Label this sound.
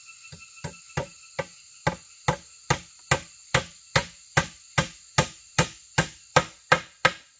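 wood chopping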